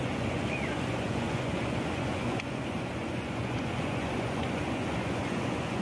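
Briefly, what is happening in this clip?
Rain-swollen, muddy river rushing over rocks in rapids: a steady, even rush of white water.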